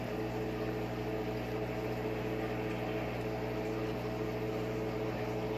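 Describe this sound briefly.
Aquarium air pump running a sponge filter: a steady electric hum with a haze of bubbling water over it.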